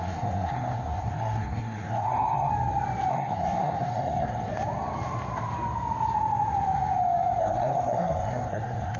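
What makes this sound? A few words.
siren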